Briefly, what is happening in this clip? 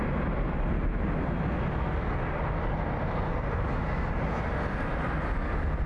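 Boeing 767 freighter's two General Electric CF6 turbofans at takeoff power as the jet climbs away after departure: a loud, steady jet rumble, heaviest in the low end, with the higher hiss thinning slightly as it recedes.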